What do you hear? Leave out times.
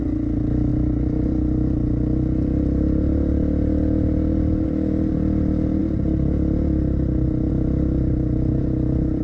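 Dirt bike engine running at a steady, fairly even pitch while riding over rough grass.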